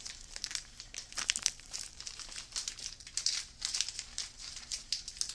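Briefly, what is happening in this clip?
Irregular crinkling of a handled package or wrapper, made of many small close-up crackles that keep on without a break.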